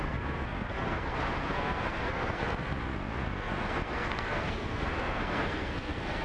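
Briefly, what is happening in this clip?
Wind rushing over the onboard camera of a slope-soaring radio-controlled glider in flight.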